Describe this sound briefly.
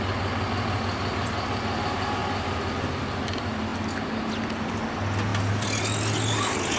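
Motor vehicle engine running with a steady low hum.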